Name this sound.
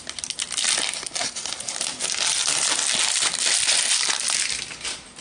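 card pack wrapper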